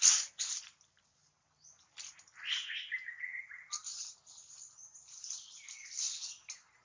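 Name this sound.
dry leaves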